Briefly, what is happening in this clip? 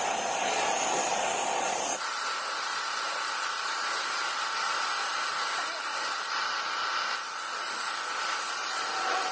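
Gravity-feed paint spray gun hissing steadily as compressed air atomises paint onto a car's fender.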